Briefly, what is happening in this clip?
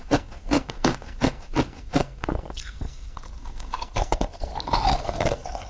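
Crushed ice being bitten and chewed, close-miked on a clip-on microphone: a rapid, unbroken run of sharp crunches.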